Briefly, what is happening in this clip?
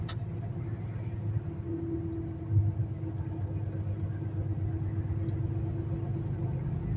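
Truck cab interior on the motorway: the diesel engine runs in a steady low drone with tyre and road noise, and a few short clicks or knocks.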